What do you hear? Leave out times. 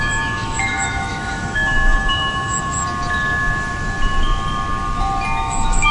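Wind chimes ringing, several different tones struck at irregular moments and left to ring on, over a low rumble of wind.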